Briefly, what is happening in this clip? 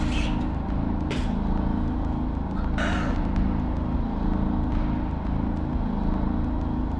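A steady low mechanical drone of several held tones, with a few short hissing bursts over it.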